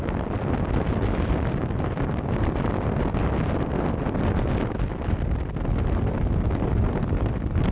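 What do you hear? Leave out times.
Heavy wind noise buffeting a GoPro's microphone on a motorcycle at highway speed: a loud, steady rumbling rush with uneven gusts.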